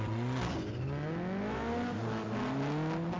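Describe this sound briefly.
Hyundai Genesis Coupe's engine revving hard as the car pulls away, its pitch climbing and dropping several times.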